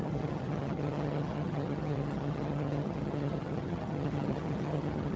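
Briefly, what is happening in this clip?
Steady low drone of a boat's engine running under way, with water rushing along the hull and wind on the microphone.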